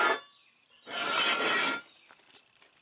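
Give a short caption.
An aerosol can of red oxide primer being shaken.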